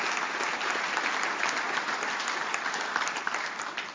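Audience applauding: a dense run of hand claps that eases off near the end.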